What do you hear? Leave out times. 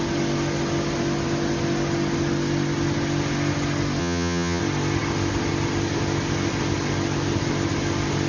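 Self-service car wash machine's high-pressure pump motor running with a steady hum, with the steady hiss of water spraying from the wash gun. The pump runs only while the gun is open.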